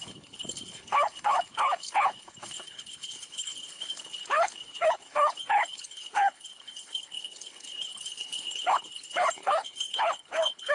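Beagles baying on a rabbit's track: short, high barks in bursts of three to six, a few seconds apart, over a steady high tone.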